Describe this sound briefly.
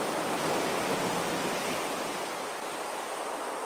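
Sea waves washing onto a beach.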